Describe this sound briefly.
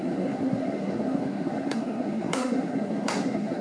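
Hand hammer striking a red-hot knife blade, forged from an old rasp, on an anvil: quick runs of blows with pauses between, some ringing.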